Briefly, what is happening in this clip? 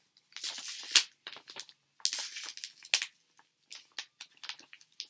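Tape being peeled off a mailed package in a series of short, irregular ripping pulls, with crinkling and rustling of the packaging.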